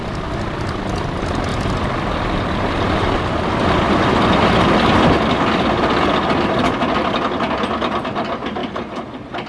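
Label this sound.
aircraft engine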